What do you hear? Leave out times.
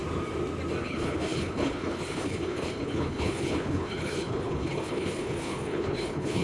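R179 subway car running at speed through a tunnel, heard from inside the car: a steady rumble of steel wheels on the rails with scattered clicks over the track.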